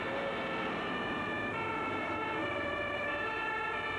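Several German fire engines' two-tone sirens (Martinshorn) sounding at once, their alternating tones overlapping out of step, over a low rumble of engines.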